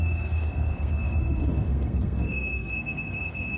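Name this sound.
freight train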